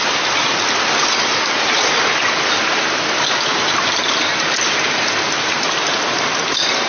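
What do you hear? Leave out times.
Steady trickle of a small stream running through a rock channel.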